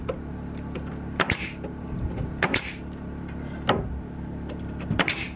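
Pneumatic nail gun firing nails up into wooden soffit boards: about nine sharp shots, spread unevenly and several in quick pairs. A steady low hum runs underneath.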